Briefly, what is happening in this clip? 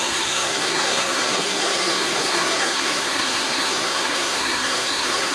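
Countertop blender motor running steadily while blending a red tomato mixture.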